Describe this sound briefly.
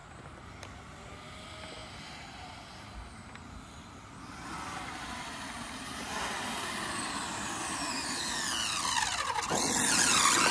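Brushless electric motor and drivetrain of a Kyosho Mad Force RC monster truck, whining as it is driven.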